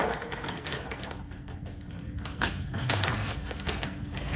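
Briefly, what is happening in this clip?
Quick, irregular light clicks and taps of household items being handled.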